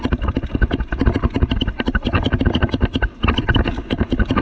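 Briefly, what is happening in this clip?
Rocky Mountain Thunderbolt mountain bike rolling fast over a rough dirt and gravel trail: a constant, dense clatter of knocks and rattles from tyres on stones and the bike's chain and frame, carried straight into the camera.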